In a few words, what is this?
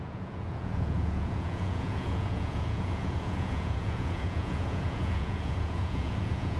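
car engine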